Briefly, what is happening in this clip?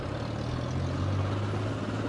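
Yamaha XT 600's single-cylinder four-stroke engine running under way in town traffic, its note changing with the throttle, over steady road and wind noise.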